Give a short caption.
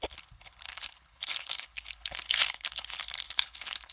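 Foil wrapper of an Upper Deck hockey card pack crinkling and tearing as it is worked open by hand.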